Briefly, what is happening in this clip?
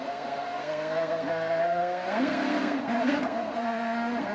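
IndyCar's twin-turbocharged V6 heard from the onboard camera, its pitch climbing under acceleration and dropping each time the throttle is lifted and it downshifts for corners, repeatedly through the lap.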